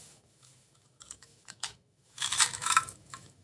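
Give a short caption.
Colourful sugar-coated chocolate buttons rattling in a small clear plastic box and being tipped out into a palm, among sharp plastic clicks from the box and the candy packs.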